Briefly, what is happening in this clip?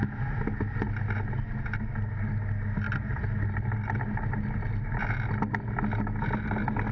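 DN iceboat sailing: its runners running over the ice, giving a steady low drone carried through the wooden hull, with a constant fine crackle.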